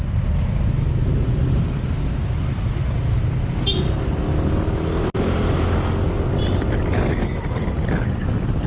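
Riding sound from a Yamaha NMAX 155 single-cylinder scooter in city traffic: a steady low rumble of engine, wind and road, with other vehicles passing. A short high beep comes about three and a half seconds in, and the sound cuts out for a moment just after five seconds.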